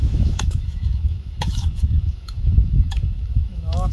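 Spoons clicking against plates a few times as two people eat, over a steady low rumble.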